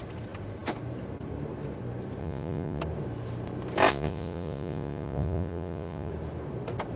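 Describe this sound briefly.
Steady car cabin noise while driving on a highway.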